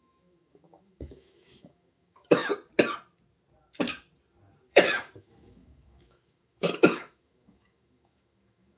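A man coughing: about six loud coughs in short bouts over several seconds, the first and last coming as quick pairs.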